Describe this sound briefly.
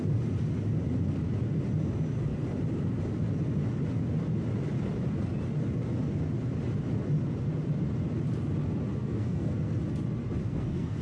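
Line 4 subway train running at speed, heard from inside the passenger car: a steady, deep rumble of the wheels on the rails.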